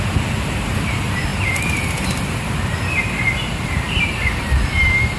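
Outdoor garden ambience: a steady low rumble, with small birds chirping and twittering from about half a second in until near the end. A couple of soft thumps right at the start.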